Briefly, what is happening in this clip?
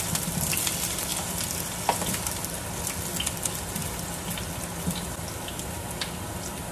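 Hot cooking oil sizzling steadily in a frying pan as fried potato and carrot chunks are lifted out.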